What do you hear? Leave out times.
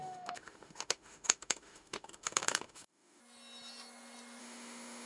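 Table saw motor coasting down with a falling whine.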